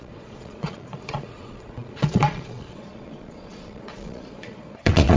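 A metal ladle clinking and knocking as boiled pork bones are scooped out of a wok into a ceramic bowl: a few scattered sharp clinks and a short cluster of knocks. Near the end a much louder, dense burst of clattering noise starts.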